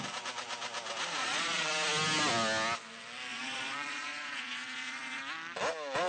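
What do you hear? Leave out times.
Sand drag ATV engines at wide open throttle, launching hard and pulling down the strip, the engine pitch climbing steeply again and again. Several runs follow one another, each ending in a sudden cut.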